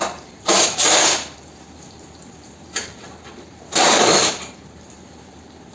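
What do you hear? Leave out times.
Irregular knocks, clanks and rattles of metal parts and hand tools as an air-conditioner outdoor unit is taken apart by hand: wiring pulled free and the fan-motor bracket and sheet-metal parts handled and set down.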